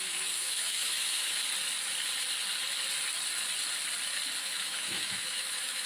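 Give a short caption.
Potato and eggplant pieces frying in oil in a metal kadai.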